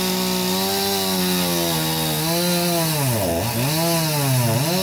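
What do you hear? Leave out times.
Gasoline chainsaw cutting into a wooden log during chainsaw carving. The engine runs at high revs under load.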